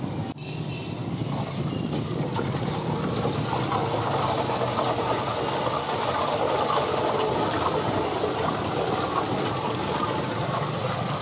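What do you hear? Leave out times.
Busy street traffic: a steady din of passing vehicle engines, with a short horn now and then.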